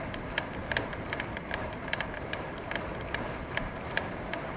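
Road bicycle ridden hard, with a steady rush of wind and road noise on the microphone and irregular sharp clicks and rattles from the bike.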